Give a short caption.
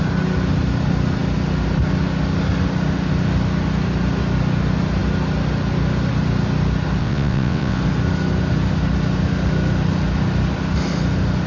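Steady low mechanical drone of a running motor, with a faint steady high whine above it.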